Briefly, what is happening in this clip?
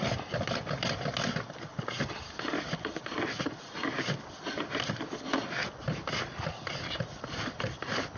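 Push cable of a sewer inspection camera being fed by hand down a drain pipe: a continuous run of rapid, irregular clicks, knocks and scraping.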